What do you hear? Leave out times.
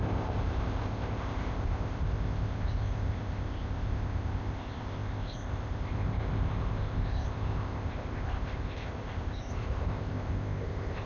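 Long freight train's wagons rolling past with a steady low rumble of wheels on rail.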